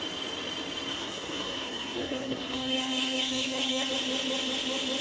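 Ajax AJCBM800 CNC bed milling machine running a program, with a steady high motor whine. About two and a half seconds in, a lower hum and a pulsing note join and the machine gets louder as it moves through its program.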